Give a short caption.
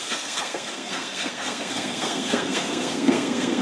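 BR Standard Class 4MT 2-6-0 steam locomotive No.76017 drawing in and passing close by, with steam hissing as it goes alongside. Its goods wagons follow, rolling past with a steady rumble and their wheels clacking over the rail joints, growing louder.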